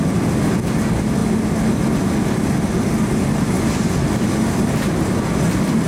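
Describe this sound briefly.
Lisbon tram running on its rails: a steady, loud rumble of wheels and running gear.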